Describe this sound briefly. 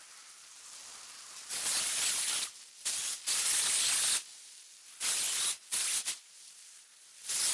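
Petrol chainsaw carving a fresh pine log.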